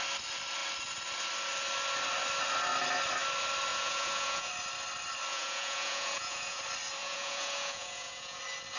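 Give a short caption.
Power tool cutting or grinding steadily, a continuous hiss with a steady whine.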